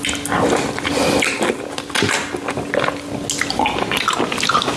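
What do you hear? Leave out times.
A person biting into and chewing fresh orange slices: a quick, irregular run of sharp bites, crunches and mouth clicks.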